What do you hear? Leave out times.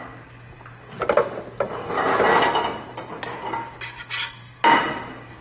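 A metal ladle clinking and scraping in a stainless steel stock pot as hot carrot soup is scooped out and poured into a blender jar. Several sharp clinks.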